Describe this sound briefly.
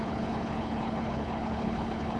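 Vehicle engine idling with a steady hum, with street traffic going past.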